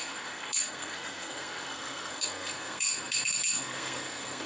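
Metal spoon clinking and scraping against a glass bowl while scooping out soaked nuts and raisins: a few single clinks, then a quick run of about five clinks about three seconds in.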